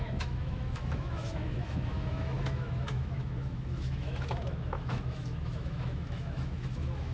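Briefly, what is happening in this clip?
A steady low engine drone with many sharp clicks and clinks of tools over it.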